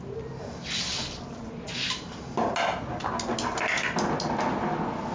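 Ear-cleaning fluid squirted from a squeeze bottle into a cat's wax-filled ear canal during ear irrigation: two short hissing squirts, then a run of clicks and rustling as hands work the ear on a steel exam table.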